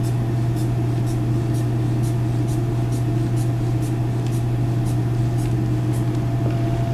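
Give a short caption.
Blood pressure cuff being pumped up by hand.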